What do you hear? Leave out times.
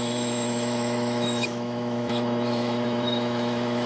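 Benchtop bandsaw running with a steady motor hum. Its blade cuts small pieces of thin wood, and the hiss of the cut comes and goes above the hum.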